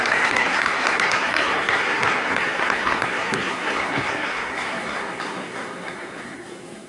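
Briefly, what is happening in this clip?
Audience applauding, many hands clapping.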